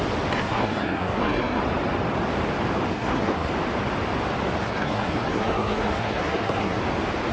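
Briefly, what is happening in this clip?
Steady rushing of wind and surf, even throughout, with a faint low hum underneath.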